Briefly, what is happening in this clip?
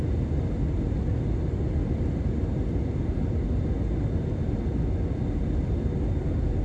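Airbus A320 cabin noise: the steady low rumble of the jet engines and rushing air, unchanging, with a faint steady hum over it.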